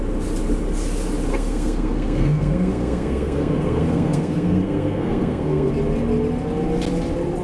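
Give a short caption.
Cummins ISL inline-six diesel and ZF Ecomat six-speed automatic of a New Flyer D40LF transit bus, heard from inside the cabin.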